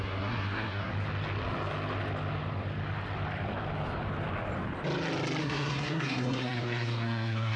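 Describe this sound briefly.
Avro Lancaster's four Rolls-Royce Merlin piston engines, with a Hawker Hurricane alongside, droning in a low flypast.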